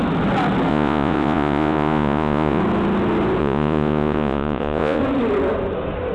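Heavy truck engine running loud under throttle. Its pitch climbs steadily for a couple of seconds, then eases off.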